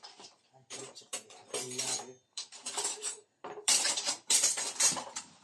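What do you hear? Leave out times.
Clatter of kitchen utensils and cookware being handled, in several bursts with short pauses between them.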